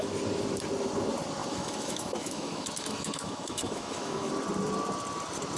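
Scattered metallic clicks and clinks of a hand wrench on bolts as the valve body bolts of a TH400 automatic transmission are undone, with one sharp clink about two seconds in and a quick run of clicks around three seconds.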